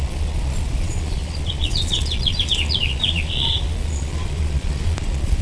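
A small songbird singing a quick run of chirps about one and a half seconds in, lasting around two seconds, over a steady low rumble of outdoor noise. A single sharp click comes near the end.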